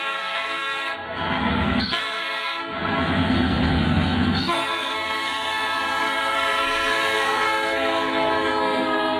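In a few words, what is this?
train horn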